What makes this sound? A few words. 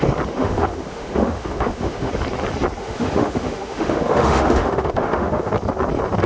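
freight train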